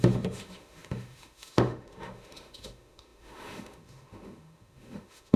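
Carving knife cutting into a wooden blank by hand: soft scraping strokes broken by a few sharp cracks as cuts go through, the loudest near the start, about two seconds in and near the end.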